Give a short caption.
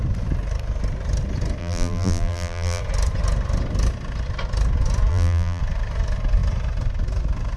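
Mahindra 575 DI tractor's four-cylinder diesel engine running steadily under load as it pulls a seed drill through tilled soil.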